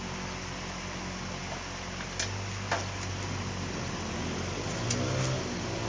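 A steady low hum with a few sharp clicks, a hand tool knocking against the motorbike's plastic body panels. About four and a half seconds in, a short wavering tone rises over the hum.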